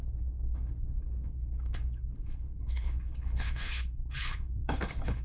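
A small knife box being worked open by hand: a run of short, irregular scraping and rubbing noises of packaging, with a few longer scrapes about two and a half to four and a half seconds in.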